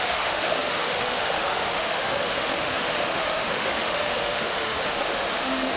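A steady, even rushing noise with no rhythm or pitched tone in it.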